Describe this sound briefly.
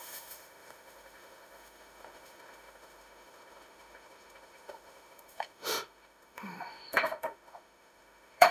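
Kitchen utensils clinking and knocking against a skillet and other cookware.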